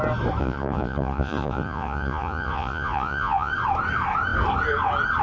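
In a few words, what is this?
siren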